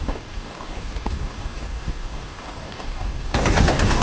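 Low wind rumble on the microphone with a few small knocks, then about three and a half seconds in a burst of rapid machine-gun fire begins, a fast even run of sharp shots.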